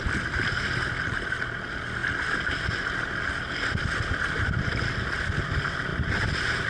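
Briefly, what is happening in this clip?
Small boat's motor running steadily under way, a constant whine with occasional light knocks from the hull on the chop.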